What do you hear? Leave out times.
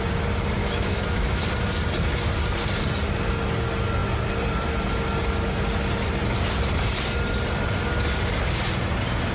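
Cabin ride noise of a 2006 Blue Bird Ultra LF CNG transit bus under way: its Cummins Westport natural-gas drivetrain gives a steady low drone with a faint whine that slowly rises and falls. Scattered short rattles and knocks from the body come through.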